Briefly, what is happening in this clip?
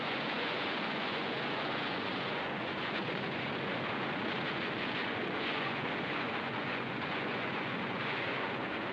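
Landing-craft engines running with rushing water and surf noise: a steady, dense rush with no separate shots or blasts.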